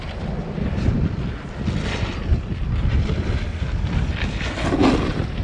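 Wind buffeting the microphone of a camera riding an open chairlift: a steady, gusty rumble, with a brief louder swell about four and a half seconds in.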